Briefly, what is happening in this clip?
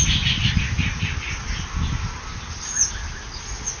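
A bird calling outdoors.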